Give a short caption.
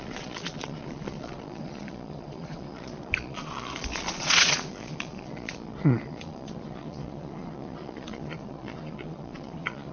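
Plastic onigiri wrapper crinkling as it is pulled off.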